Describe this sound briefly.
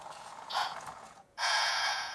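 Lionel LionChief O-gauge Thomas locomotive running on its track, its onboard sound system playing steam-engine running sounds over the noise of wheels and motor.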